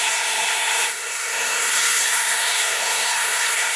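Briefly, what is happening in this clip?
Handheld rotary tool spinning a small diamond burr against the steel end of an old Swiss Army knife.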